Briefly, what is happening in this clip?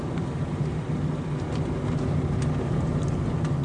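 Car engine and road noise heard from inside the cabin.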